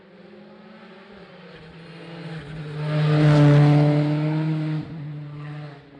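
Rally car approaching at speed and passing by, its engine growing louder and loudest about three to four seconds in. The level drops suddenly about five seconds in and the engine goes on more quietly before the sound cuts off at the end.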